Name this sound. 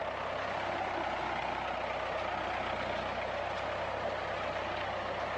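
tractor engine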